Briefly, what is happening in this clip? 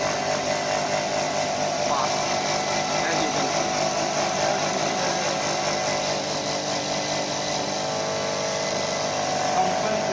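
Vibratory bowl feeders running under their vibrator controllers: a steady, unchanging mechanical buzz with a constant hum in it, amid factory noise.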